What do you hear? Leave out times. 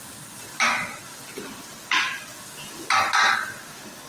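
Dosa batter ladled onto a large hot flat griddle, sizzling in short bursts each time a ladleful hits the surface.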